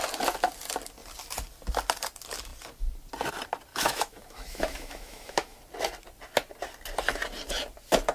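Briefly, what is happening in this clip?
Hands tearing open a cardboard trading-card hobby box and pulling out its foil card packs: irregular crinkling, tearing and tapping, with dull knocks as things are set on the table.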